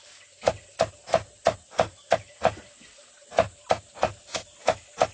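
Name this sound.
machete chopping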